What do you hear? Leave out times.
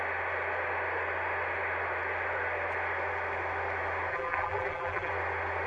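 Magnum CB radio's speaker putting out a steady hiss with a low hum underneath and no voice: an open, unmodulated carrier holding the channel, with the signal meter held high.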